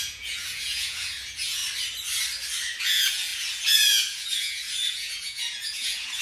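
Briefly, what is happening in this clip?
Newborn hamster pups squeaking: a dense run of rapid, high-pitched chirps that keeps going without a break.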